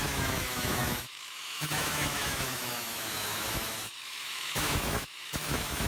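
Electric angle grinder with an abrasive disc grinding into the end grain of a wooden log block: a loud rasping grind over the motor's steady hum. The grinding drops back several times as the disc eases off the wood, then bites again.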